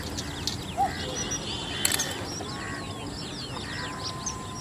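Many small birds chirping and twittering in quick, short calls, with one brief sharp click about two seconds in.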